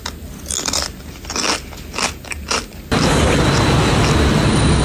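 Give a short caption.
Crunching and chewing of a crispy fried snack.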